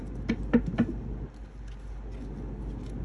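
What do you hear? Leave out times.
A tarot deck being shuffled overhand, the cards snapping and slapping together in short, irregular clicks.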